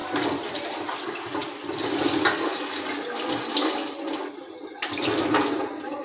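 Kitchen tap water running and splashing over the plastic head of a canister filter as it is rinsed in a stainless steel sink. The rushing water noise drops away about two-thirds of the way in, as the tap is turned off.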